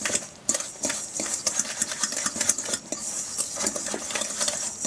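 A utensil stirring a dry sugar-and-spice mixture in a stainless steel mixing bowl, a quick run of scraping clicks against the metal.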